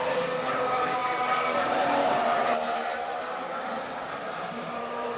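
2014 Formula One cars' 1.6-litre V6 turbo engines running on the circuit. Their pitch rises and falls slowly, loudest about halfway through.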